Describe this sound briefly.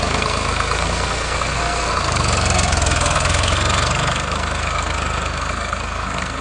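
Farmtrac tractor's diesel engine running as its front dozer blade pushes soil.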